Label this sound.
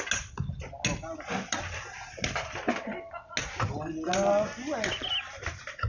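hammer on stone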